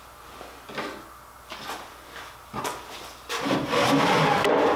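Wooden sliding extension of a plywood outfeed table worked in its frame: a few short wooden scrapes and knocks, then a longer, louder sliding rub of wood on wood about three and a half seconds in, ending in a sharp click.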